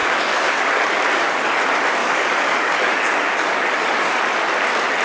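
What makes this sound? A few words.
applause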